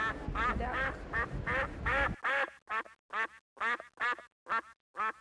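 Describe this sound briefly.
A run of farm-animal calls.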